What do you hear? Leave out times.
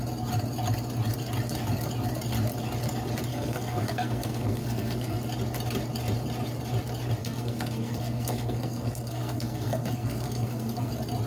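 Wire whisk beating eggs in a glass bowl: a quick, continuous clatter of many small clicks as the whisk strikes the glass, over a steady low hum.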